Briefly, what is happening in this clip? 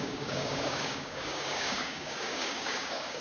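Boots wading through shallow standing water in a flooded mine tunnel.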